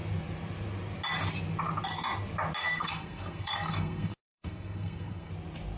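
Metal spoon clinking against a ceramic bowl as seasoned prawns are stirred, a quick run of ringing clinks in the middle, over a faint steady low hum.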